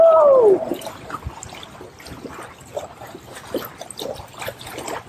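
A person's loud yell, about a second long, rising then falling in pitch, followed by faint sloshing and lapping of water as a man wades into a lake.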